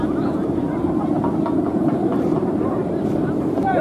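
Steady low rushing noise, typical of wind on the microphone in an open field, with crowd voices underneath and a shout near the end.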